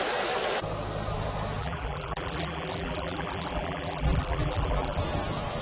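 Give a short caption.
Outdoor field ambience: a steady rushing background with scattered short high chirps.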